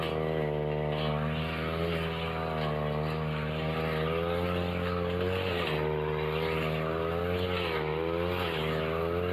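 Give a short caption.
Backpack two-stroke brush cutter running at high speed, its metal blade cutting through thick grass. The engine pitch keeps rising and dipping as the blade swings through the grass.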